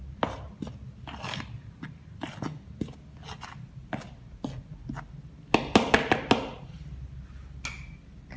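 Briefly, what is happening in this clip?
Small metal spoon scraping and clicking against a bowl while stirring dry flour mixed with salt, pepper and stock powder, a sequence of irregular light clicks.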